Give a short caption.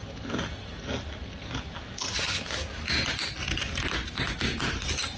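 A person biting and chewing freezer frost, with many irregular, crisp crunches of packed ice crystals.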